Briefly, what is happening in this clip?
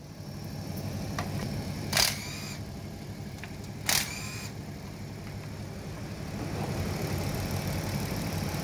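Hyundai Grandeur XG's gasoline V6 engine idling steadily, heard under the open hood.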